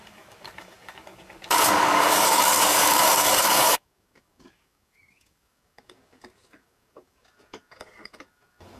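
A plywood band-saw wheel spinning while a tool held against its rim shaves it true: a loud, steady scraping whir lasting about two seconds that cuts off suddenly. Faint clicks before and after.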